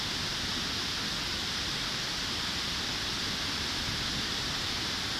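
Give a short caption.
Steady rush of stream water pouring over a concrete weir.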